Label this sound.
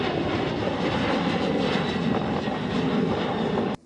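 jet airliner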